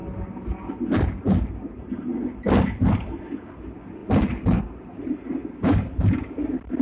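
Hong Kong double-deck electric tram No. 67 running along its track, with irregular loud knocks and clatters over a low rumble.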